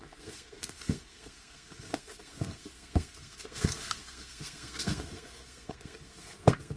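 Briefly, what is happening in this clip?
Cardboard product box being opened and handled by hand: irregular taps, scrapes and rustles of the flaps and sleeve, with a few sharper knocks as the box is moved on a wooden surface.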